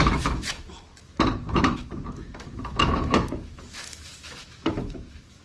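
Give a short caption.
Car wheel and tyre being handled and hung on the hub.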